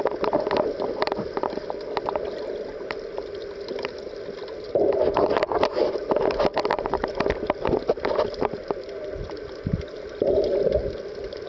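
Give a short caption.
Underwater sound picked up by a submerged camera.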